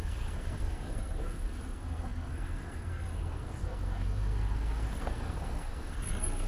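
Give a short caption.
Street ambience.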